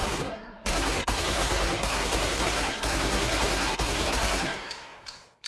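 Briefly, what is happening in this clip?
Automatic gunfire.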